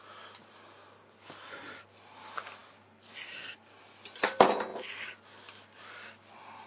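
Cling film rustling and crinkling as it is peeled back by hand from a salt-packed leg of venison, with a sharp clatter a little past halfway as a knife is set down on the stainless steel table.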